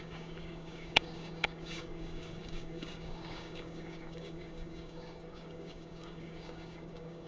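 Hands rolling a log of dough on a floured granite countertop: soft rubbing and handling noise, with two sharp clicks a little over a second in, over a steady electrical hum.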